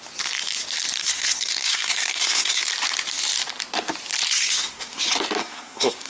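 Trading card pack wrapper crinkling and tearing as it is opened and handled. The crinkling runs for about three and a half seconds, then comes again briefly a little later.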